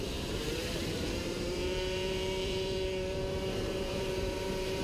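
A 48cc racing scooter's engine running hard at high revs, heard from an onboard camera with wind buffeting the microphone. The engine note dips briefly near the start, then climbs back and holds a steady high pitch.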